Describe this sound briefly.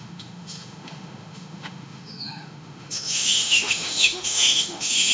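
Young long-tailed macaque crying.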